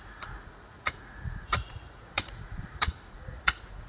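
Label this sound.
stone axe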